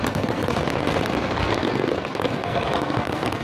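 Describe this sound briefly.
Many aerial firework shells bursting in rapid, unbroken succession, with crackling: a dense closing barrage of a fireworks display.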